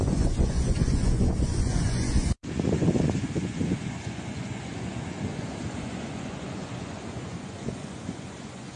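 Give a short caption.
Cyclone wind buffeting the microphone over heavy surf crashing against a concrete sea wall.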